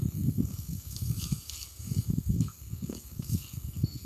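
Uneven low rumble of wind buffeting the microphone outdoors, with a faint click about two and a half seconds in.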